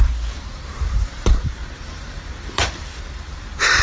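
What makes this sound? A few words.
hand slap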